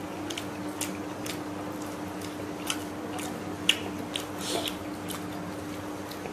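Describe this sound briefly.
Fingers mixing fried rice into chicken curry on a paper plate: sparse wet squishes and small clicks.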